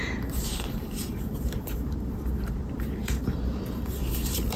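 Tarot cards being handled and laid on a tabletop: faint sliding with a few sharp card clicks, the clearest about three seconds in and another near the end.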